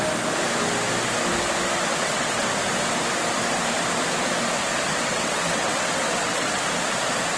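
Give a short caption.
Steady, even rush of flowing water, a constant hiss with no breaks.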